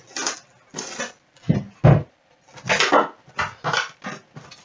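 A trading card box and its packs being handled on a counter: a string of short rustles and scrapes of cardboard and wrapper, with a knock about two seconds in.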